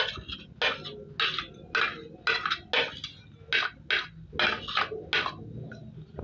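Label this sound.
spoon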